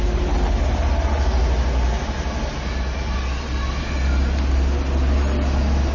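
Low rumble of road traffic, with vehicles passing.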